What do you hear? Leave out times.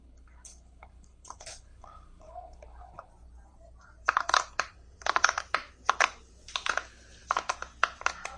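Silicone pop-it fidget toy bubbles being pushed through by fingers, each giving a short sharp pop.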